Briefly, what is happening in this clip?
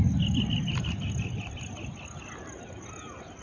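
Sun-dried potato chips crackling and rustling faintly as hands toss them with chilli powder, in scattered dry clicks.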